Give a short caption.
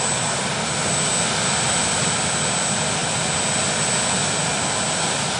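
Westland Sea King helicopter running on the ground with its rotor turning: a steady whine from its twin Rolls-Royce Gnome turboshaft engines, two high whistling tones held over the even rush of the rotor and engines.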